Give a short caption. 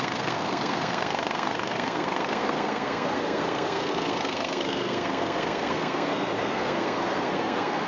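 Go-kart engines running at racing speed, a steady loud drone with whines that rise and fall as the karts accelerate and pass, inside a large hall.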